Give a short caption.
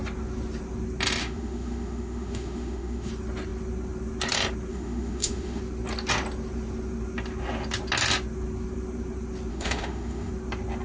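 Plastic Lego pieces being handled and clicked together: irregular sharp clicks and small clatters.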